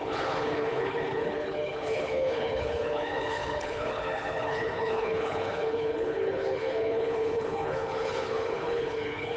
Martin Buber St, Jerusalem - Corridor at Bezalel Academy of Art and Design.
Bezalel Academy of Art and Design.
Gallery, corridor, Sound work.